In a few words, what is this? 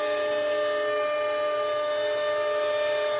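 CNC router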